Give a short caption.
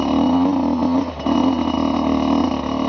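Dirt bike engine running steadily under way.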